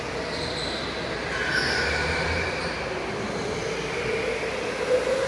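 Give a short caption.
Electric go-karts racing on an indoor track: a steady motor whine.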